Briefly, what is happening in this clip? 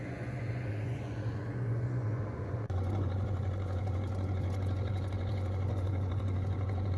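Zetor 7211 tractor's diesel engine running steadily with a strong low hum, heard from in and around the cab. The engine note changes abruptly a few times.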